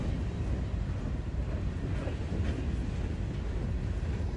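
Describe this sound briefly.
Covered hopper cars of a freight train rolling past close by: a steady heavy rumble of steel wheels on the rails, with a few brief sharper metallic sounds standing out.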